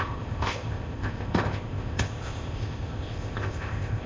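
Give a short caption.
Metal clinks and knocks from parts being worked loose and pulled out of a pickup truck door.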